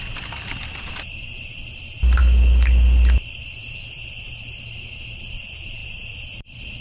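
Crickets chirping in a steady night-time chorus. A couple of sharp campfire crackles come about two and a half and three seconds in.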